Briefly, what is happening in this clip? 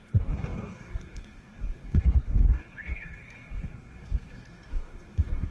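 Baitcasting reel cranked in short spurts while the rod is worked, with irregular low knocks and thumps from handling the rod and reel.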